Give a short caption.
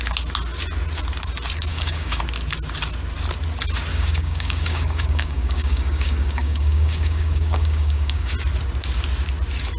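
Hands kneading and squeezing pink slime with Model Magic clay worked into it, making soft sticky clicks and small crackles at irregular moments. A steady low hum lies underneath.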